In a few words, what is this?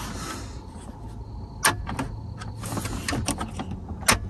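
cordless driver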